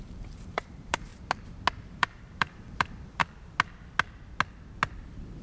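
Axe blows on the top of a wooden stake, driving it into the ground: twelve sharp knocks in a steady rhythm, about two and a half a second, over low wind rumble.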